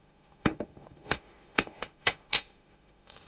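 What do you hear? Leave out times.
Unboxing handling noise from a small rigid box: several light, separate taps and clicks as the box and its lid are handled.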